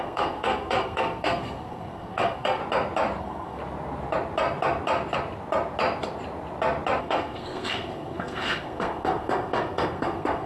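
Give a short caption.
A dummy mallet tapping a chisel into limestone, carving.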